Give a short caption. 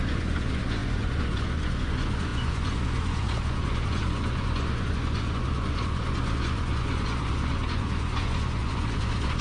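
Tractor engine running steadily at working speed, pulling a McCormick-Deering grain binder through wheat, with the binder's mechanism clattering and a few sharp clacks along the way.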